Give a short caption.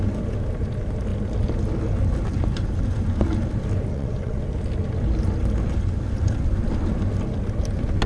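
Dishwasher running: a steady low motor hum under the swish of the wash water, with a couple of small clicks along the way.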